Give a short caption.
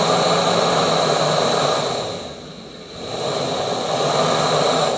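Campingmoon XD-2F backpacking gas stove burner running at full output with a steady rushing hiss and a thin high whistle.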